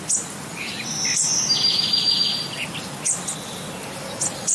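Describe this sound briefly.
Birdsong.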